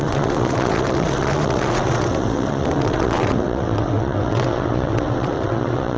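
Engines of a pack of dirt late model race cars running hard together: a steady, dense racing-engine noise.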